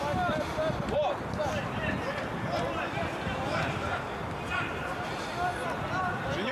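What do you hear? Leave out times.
Indistinct shouts and talk of players across a football pitch, with two blasts of a referee's whistle.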